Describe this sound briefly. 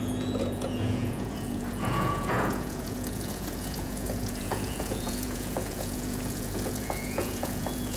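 Cabbage, egg and diced carrot sizzling in a nonstick frying pan over a gas flame. A slotted spatula scrapes and taps against the pan as the food is stirred.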